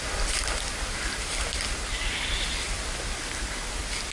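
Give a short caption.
Footsteps crunching slowly through dry leaf litter, with a few sharp clicks, over a steady hiss.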